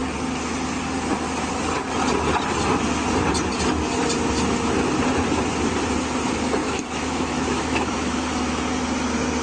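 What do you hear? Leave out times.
Tata Hitachi EX215 excavator's diesel engine running steadily as the machine works, a constant low hum with occasional faint clicks and clatter.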